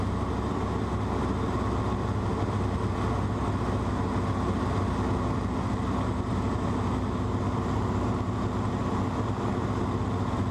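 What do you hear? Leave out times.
Grumman Ag-Cat crop-duster's engine running steadily: a loud, even drone.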